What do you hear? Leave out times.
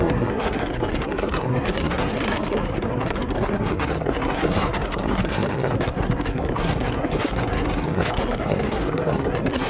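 Wind buffeting the microphone of a camera on a moving bicycle: a steady rush of air noise with rapid flutter.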